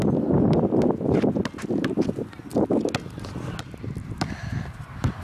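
Wind buffeting the microphone for the first second or so, then scattered, irregular thuds and scuffs of footsteps and a basketball bouncing on a concrete court.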